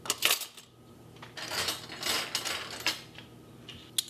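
Metal flatware clinking and jangling as spoons and forks are handled and set into a drawer's cutlery tray. There are a couple of sharp clinks about half a second in, then a longer stretch of jangling metal in the middle, and more clinks near the end.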